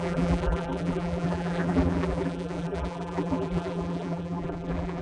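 F/A-18 fighter jet's engines at full thrust for a catapult launch off a carrier deck: a steady rushing noise.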